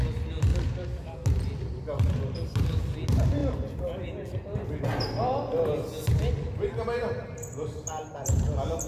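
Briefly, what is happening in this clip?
Basketballs bouncing on a hardwood gym floor, a run of irregular thuds, with indistinct voices talking.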